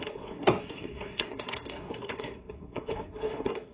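Irregular clicks and crackles of an action figure's packaging being handled and pulled open by hand.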